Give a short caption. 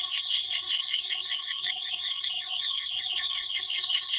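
Godrej Eagle i Nxt wireless home alarm siren going off in SOS emergency alarm mode, triggered from the remote's SOS button.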